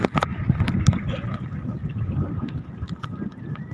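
Strong wind rumbling on the microphone over open sea, with scattered sharp clicks and knocks.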